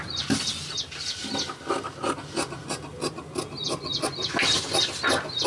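Tailor's scissors snipping through blouse cloth on a cutting table: a run of faint, crisp snips and scrapes, a little louder past the middle, as the front panel's neckline is cut away.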